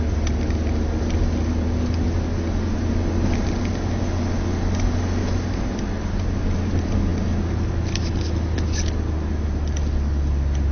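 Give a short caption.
Car driving, heard from inside the cabin: a steady low rumble of engine and tyres on the road.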